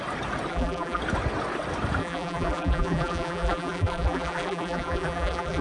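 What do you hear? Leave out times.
A small mountain stream running among boulders: a faint, steady rush of water.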